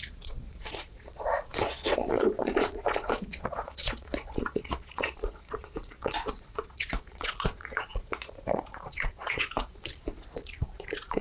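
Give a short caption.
Close-miked chewing of creamy shrimp pasta.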